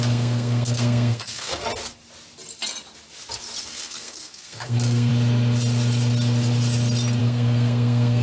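Lumps of wood charcoal clinking and knocking as they are set into the grate of a clay stove. A steady low hum, the loudest sound, stops about one and a half seconds in and comes back about five seconds in.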